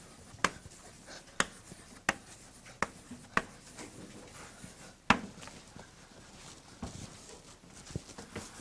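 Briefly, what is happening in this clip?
Chalk on a blackboard as a sentence is written out in cursive.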